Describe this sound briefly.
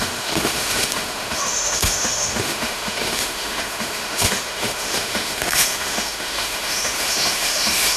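A hand hoe chopping into dry soil, roots and dead grass.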